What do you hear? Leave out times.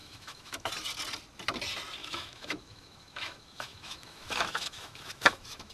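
Bamboo poles being handled and lashed together with cord: scattered knocks and clatters of hollow bamboo, with rustling and the rub of cord pulled tight. A faint steady high tone sits behind it.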